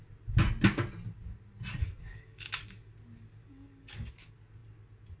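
Kitchen knife clicking and knocking against a ceramic plate and a stainless steel draining board while an overripe plantain is peeled by hand: a handful of sharp clicks, the loudest about half a second in.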